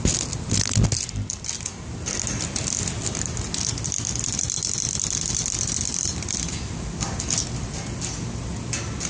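Cicada giving a dry, ratcheting rattle of rapid clicks. A few sharp clicks come about half a second in, and a denser buzzing run lasts from about two and a half to nearly six and a half seconds in, then fades to scattered clicks.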